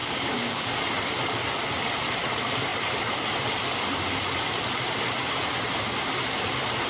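Steady rushing of creek water.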